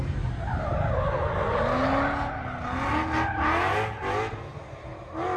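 Car engine revving hard in several rising sweeps, with tyre squeal: a burnout.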